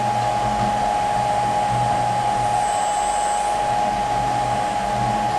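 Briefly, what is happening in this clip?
5 kW symmetrical dual-gap in-wheel electric motor prototype running at steady speed, unloaded on a bench. It gives a steady mid-pitched whine over an airy rush.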